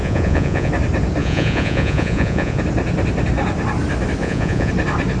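A husky panting rapidly and steadily, tired out after a lot of running.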